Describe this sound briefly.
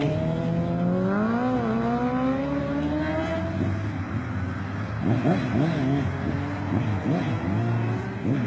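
A group of sport motorcycles revving and accelerating away.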